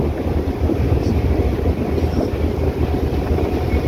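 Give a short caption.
Passenger ferry under way, heard from on board: a steady low rumble mixed with wind buffeting the microphone.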